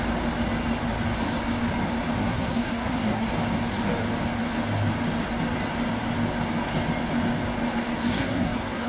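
Motor-driven flour mill (atta chakki) running with a steady drone and a constant hum.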